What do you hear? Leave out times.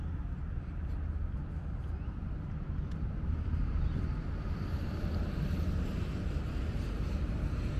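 Steady low rumble of wind buffeting the microphone, mixed with road traffic.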